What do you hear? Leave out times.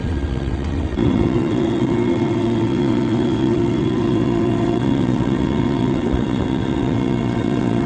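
Helicopter turbine engine and rotor running steadily, heard from on board, with a steady whine over a low drone.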